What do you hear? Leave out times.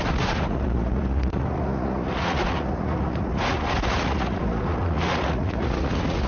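Gale-force wind buffeting the microphone over the steady drone of a lifeboat's engines, with repeated hissing surges of wind-driven spray and breaking sea.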